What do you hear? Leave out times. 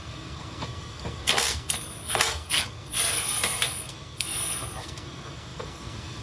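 Sheet-metal wiring cover plate being worked off a bathroom exhaust fan housing: repeated clicks, knocks and clatter of metal, with short squeaky scrapes, over a steady low hum.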